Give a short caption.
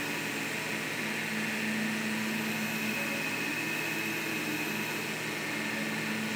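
Wood lathe running steadily with a steady motor whine while a turned wooden chisel handle spins.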